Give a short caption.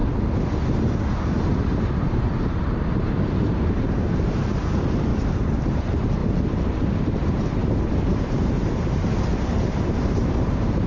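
Steady wind rushing over the microphone, mixed with the road and tyre noise of a vehicle travelling at speed.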